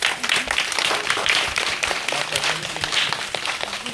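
A group of young children and adults clapping their hands: a dense, uneven patter of many claps, fairly faint.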